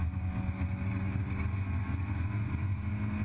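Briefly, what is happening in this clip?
Race car's engine running at speed on track, heard from inside the cockpit with road and wind noise.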